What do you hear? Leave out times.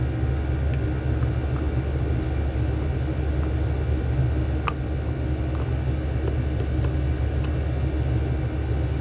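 Steady low hum of background noise, with about six light clicks and taps of small carburetor parts being handled.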